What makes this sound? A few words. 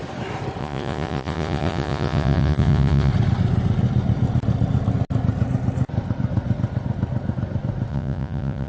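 motorcycle engine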